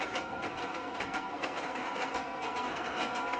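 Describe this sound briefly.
A 760 mm narrow-gauge passenger train passes.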